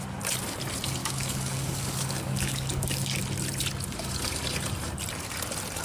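Water from a garden hose pouring into a plastic gallon milk jug, splashing and trickling, as the jug olla is flushed to check that it still drains. A faint low hum underneath fades out about halfway through.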